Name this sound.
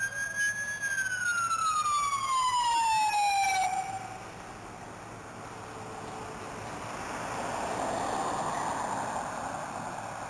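siren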